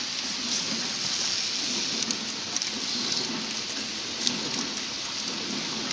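Horizontal flow-wrap packing machine running without product, making steady mechanical noise with scattered light ticks as it feeds film and seals and cuts empty bags.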